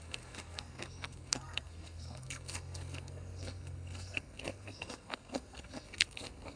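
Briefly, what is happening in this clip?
A person biting and chewing crunchy raw vegetables and fresh herb leaves close to the microphone.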